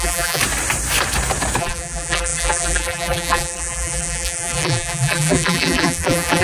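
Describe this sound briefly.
Light clicks and knocks from hands working on the metal frame of a small boat trailer.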